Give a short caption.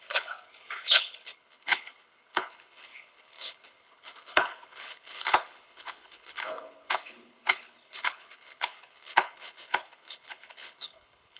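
Large kitchen knife chopping leafy purple herbs on a wooden cutting board.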